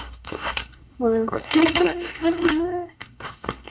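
A young woman hums a short wavering tune with her mouth closed, after a brief lower 'mm'. Paper clicks and rustles come from the pages of a CD booklet being turned.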